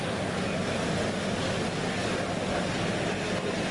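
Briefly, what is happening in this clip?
A diesel locomotive engine idling, a steady low hum with no change in pace.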